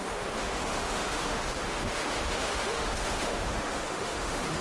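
Steady rushing of a fast-flowing river, with a couple of faint knocks.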